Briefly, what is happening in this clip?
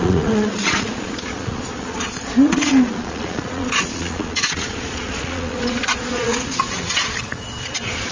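Honey bees from a swarm buzzing around, single bees flying close past the microphone with humming tones that rise and fall. Short knocks and scrapes come through now and then.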